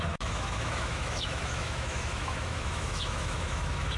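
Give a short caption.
Insect buzzing, a steady low drone.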